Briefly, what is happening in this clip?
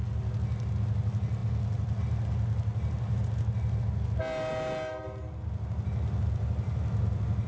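Blue Ridge Southern EMD diesel locomotives approach and pass with a steady low engine drone. The horn sounds four blasts, long, long, short, long, the warning signal for a grade crossing. After the locomotives pass, freight cars roll by on the rails.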